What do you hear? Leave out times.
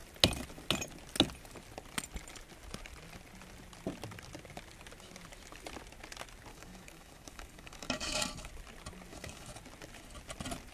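Sharp, irregular taps and clinks of glass and hard tools as a pane is set into a window opening with plaster.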